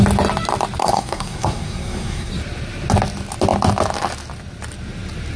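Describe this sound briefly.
Hard-candy lollipops cracking and crunching as a car tyre rolls over them on concrete, in three bursts of sharp cracks and crackle.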